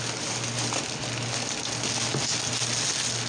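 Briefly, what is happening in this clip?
Clear plastic wrapping crinkling and rustling as a boxed kit is handled and set down, with scattered small clicks and taps, over a low steady hum.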